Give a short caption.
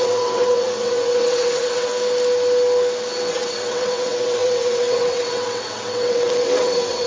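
Upright vacuum cleaner running steadily on carpet, a constant motor whine over the rush of suction. The level swells and dips gently as it is pushed back and forth.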